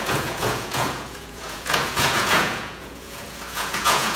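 A blade slicing through plastic stretch wrap and packing tape on a cardboard box, in three noisy scraping strokes about two seconds apart.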